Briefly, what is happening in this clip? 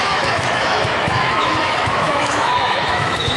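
Echoing din of a multi-court indoor volleyball hall: volleyballs being struck and bouncing on hardwood floors as scattered sharp knocks, over the steady chatter of many voices.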